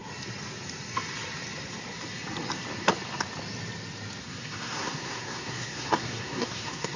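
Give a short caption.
Steady outdoor background hiss.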